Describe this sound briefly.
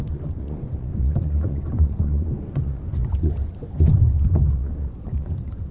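Wind buffeting the microphone in an uneven low rumble, with sea water slapping against the hull of a sit-on-top kayak and a few light knocks scattered through.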